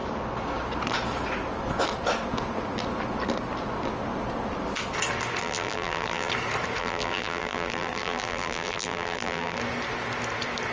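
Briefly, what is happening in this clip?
Close-miked biting and chewing of a Häagen-Dazs vanilla almond ice cream bar: its chocolate-and-almond coating cracks and crunches in irregular sharp bites between softer chewing.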